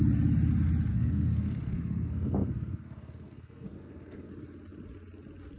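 Toyota Land Cruiser FJ62's 4.0-litre inline-six petrol engine idling steadily. It is loud for the first three seconds, then quieter, with a short knock about two and a half seconds in.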